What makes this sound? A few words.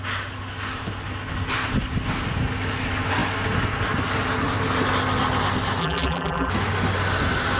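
steam train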